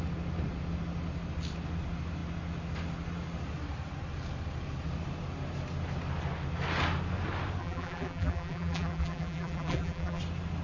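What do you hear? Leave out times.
Vehicle engine idling with a steady low hum.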